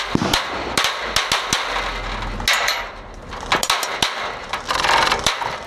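Scattered airsoft gunfire: a dozen or more sharp, irregular snapping shots, some close and loud, others fainter.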